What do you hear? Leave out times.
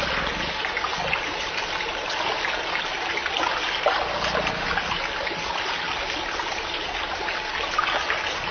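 Steady hiss and patter of water spraying from the rim jets of an inflatable sprinkler splash pad.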